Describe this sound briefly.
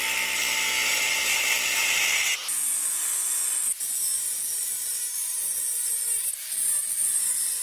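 Angle grinder with a thin cut-off disc cutting through the bronze sprues of a lost-wax casting, a steady high-pitched cutting noise.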